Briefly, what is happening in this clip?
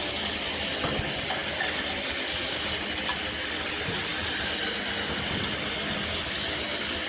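Round rod milling machine running, its motor humming, as its cutter head turns a square wooden blank into a round broom handle.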